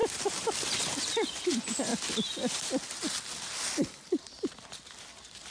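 Dog whimpering: a quick string of short, falling whines, about four a second, growing fainter near the end.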